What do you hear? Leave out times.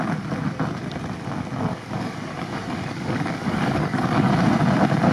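Jeep Wrangler Unlimited creeping through deep snow.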